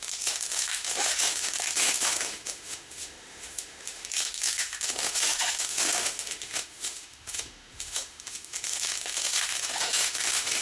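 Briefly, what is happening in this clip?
Foil trading-card pack wrappers being torn open and crinkled, in irregular bursts of rustling.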